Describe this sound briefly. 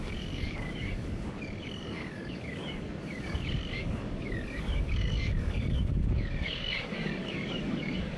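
Many birds chirping and calling steadily, a dense chorus of short high calls.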